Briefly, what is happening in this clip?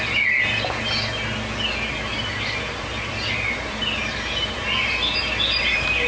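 Small songbirds at a seed feeder chirping and twittering in quick, overlapping, downward-sliding notes, played through a TV's speakers.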